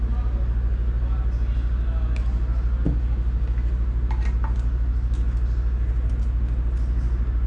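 Steady low electrical hum, with a few soft clicks and taps of trading cards being handled and set down on a stack.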